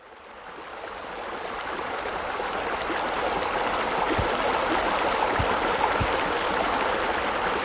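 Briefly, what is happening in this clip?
Water pouring from a rock waterfall into a pool.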